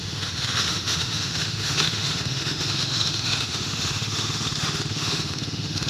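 Clear plastic bag crinkling and crackling as a hand handles and picks it up, with small irregular crackles over a steady background hiss.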